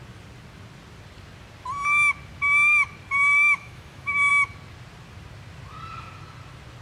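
Young long-tailed macaque giving four high-pitched coo calls in quick succession, each about half a second long and held at one pitch, then a fainter fifth call. These are the contact calls of a juvenile looking for its mother.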